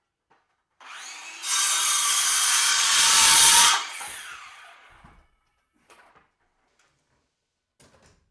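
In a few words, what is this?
nail gun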